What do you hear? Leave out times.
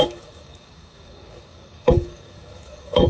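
Six sharp metallic clinks at uneven intervals, each with a short ring: the connecting rods on the rebuilt crankshaft knocking against the sealed aluminium crankcase of a Polaris 700 two-stroke engine as the crank assembly is moved by hand.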